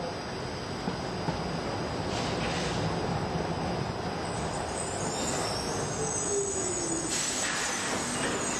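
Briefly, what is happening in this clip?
A tram running round a tight turning loop, its wheels squealing on the curve in several on-and-off high tones over the steady rumble of wheels on rail.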